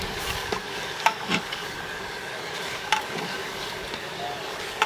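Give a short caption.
Thick oily masala gravy bubbling in a large aluminium pot, with irregular sharp pops and ladle strokes as it is stirred, over a steady rushing background.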